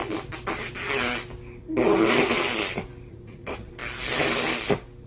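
Three short breathy mouth noises from a man and a baby, with quiet gaps between them.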